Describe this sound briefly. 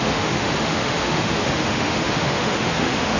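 Steady rush of a forest stream running over rocks, an even hiss that does not change.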